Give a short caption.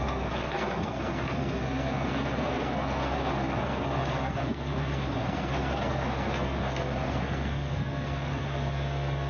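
Gehl GE353 mini excavator running, its 32 hp Yanmar diesel driving the hydraulics as the upper structure swings around.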